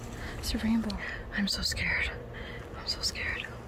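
A woman whispering a few quiet words under her breath, with short breathy hisses between them.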